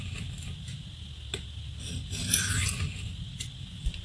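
Steel knife blade scraping across a coarse diamond sharpening plate while the rounded tip is ground back into shape: a faint hissing scrape, with one longer stroke about halfway through and a few light clicks.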